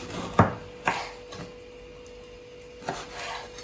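Knife cutting into a baked apple cake on a wooden board: a few sharp knocks, the loudest a little over half a second in, with light scraping between them.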